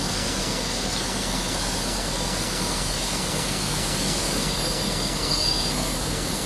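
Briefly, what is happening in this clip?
ČD Class 754 'Brejlovec' diesel locomotive hauling a passenger train into the station, its engine and running gear growing steadily louder as it approaches and slows.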